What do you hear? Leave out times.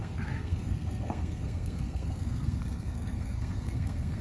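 Steady low rumble of wind buffeting the microphone outdoors, with faint water sounds from the pond.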